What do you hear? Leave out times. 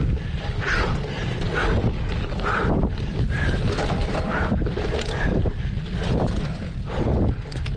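Wind buffeting the microphone of a bike-mounted or rider-worn camera during a cyclocross race, over a continuous low rumble.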